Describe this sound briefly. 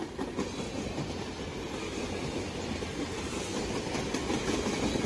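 A freight train's diesel locomotive air horn sounds a multi-note chord.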